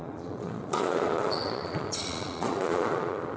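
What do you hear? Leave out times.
Squash rally in a boasting drill.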